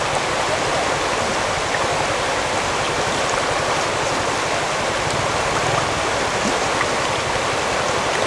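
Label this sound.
river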